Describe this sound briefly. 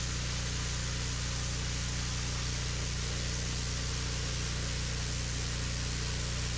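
Hustler 4200 psi gas pressure washer running steadily, its engine hum under the loud continuous hiss of the high-pressure spray blasting dirt off a concrete driveway.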